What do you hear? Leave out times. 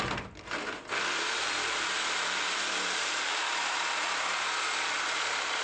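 Corded reciprocating saw cutting through a car's metal front crossmember.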